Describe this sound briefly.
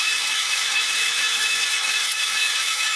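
Delta belt sander running steadily as a metal quoin key is held against the belt.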